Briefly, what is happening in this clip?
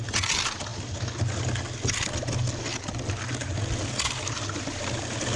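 Kayak paddle strokes in near-freezing lake water.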